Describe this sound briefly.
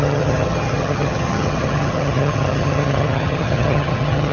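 Diesel engine of a Hyundai crawler excavator running steadily while the machine digs and swings its boom.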